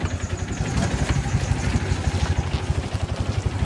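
Auto rickshaw's small engine running steadily, with rapid, even low pulses, heard from on board.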